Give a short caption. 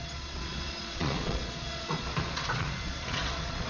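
A new motorcycle drive chain being handled and worked with tools to cut it to length: a scattered series of sharp clinks and knocks.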